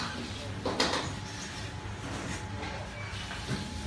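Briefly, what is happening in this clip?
Commercial kitchen ambience.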